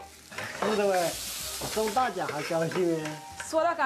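Chopped vegetables sizzling in hot oil in a large wok, stirred with a metal spatula, with a louder burst of sizzling about a second in.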